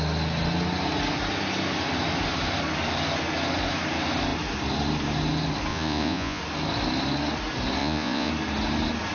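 Diesel engine of a log-loaded semi truck working hard through mud, its pitch wavering up and down as the throttle changes.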